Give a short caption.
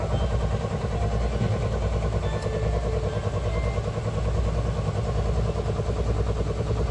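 Heavy industrial machinery running steadily, with a dense fast mechanical clatter over an even, pulsing low throb.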